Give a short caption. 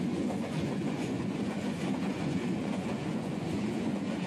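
An oncoming diesel locomotive's horn sounds as it passes close by.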